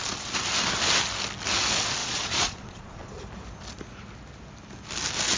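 Clear plastic bag wrapped around a bundle of timothy hay crinkling loudly as it is pulled open by hand, for the first two and a half seconds or so; it crinkles again briefly near the end.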